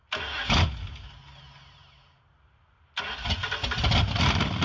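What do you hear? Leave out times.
Ford 460 V8 with open headers, hard to start after sitting a long time.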